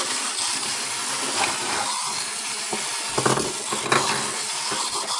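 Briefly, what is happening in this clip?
Clockwork motors of wind-up Pac-Man and ghost toys whirring steadily as the toys run on a tabletop.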